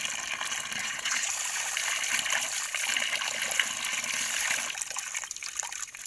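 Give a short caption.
Water pouring from a bamboo pipe spout and splashing into a plate and onto the ground as leafy greens are rinsed by hand.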